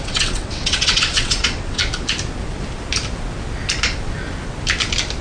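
Computer keyboard typing: faint keystrokes in short quick runs with pauses between them.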